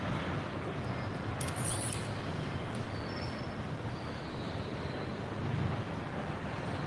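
Large-gym ambience: a steady low hum with faint voices in the background, and one brief clatter about one and a half seconds in.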